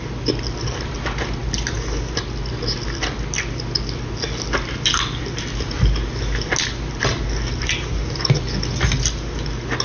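A person chewing food close to a microphone: irregular soft clicks and smacks of the mouth, a few each second.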